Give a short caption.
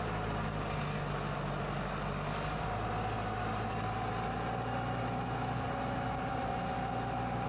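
Farm tractor's diesel engine running steadily under load while pulling a reversible moldboard plough through the soil, its pitch wavering a little. It fades gradually as the tractor moves away.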